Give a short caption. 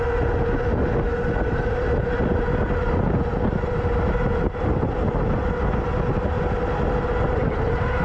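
Samebike M20 e-bike's hub motor whining under full throttle with its speed governor removed, the whine rising slowly in pitch as the bike accelerates, over heavy wind noise on the microphone.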